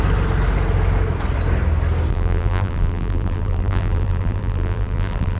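Vehicle engine running with a steady low rumble that eases slightly about a second in, with a few light knocks.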